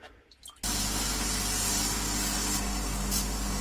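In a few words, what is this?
angle grinder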